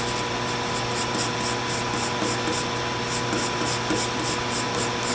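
Pencil scratching on drawing paper in quick, light sketching strokes, a few a second with a brief pause midway, as loose curved lines are roughed in.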